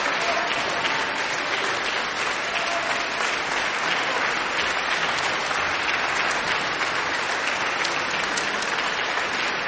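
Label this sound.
audience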